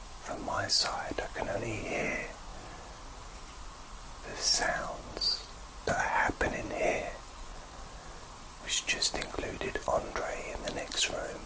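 A man whispering close to the microphone in three stretches of soft, breathy phrases that the words cannot be made out of.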